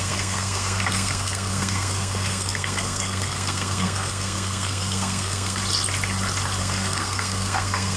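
Eggplant slices sizzling as they shallow-fry in oil in a pan, with faint scattered crackles over a steady low hum.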